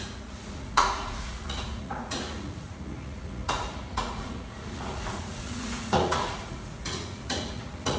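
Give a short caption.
Wok cooking: a metal ladle clanks and scrapes against a wok in irregular sharp strikes.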